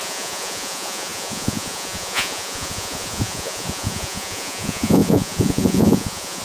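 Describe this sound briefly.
Wind blowing through trees and over a choppy lake, a steady rushing.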